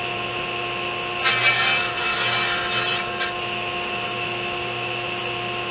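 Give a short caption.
Portable table saw running with a steady motor whine, cutting 3/4-inch plywood.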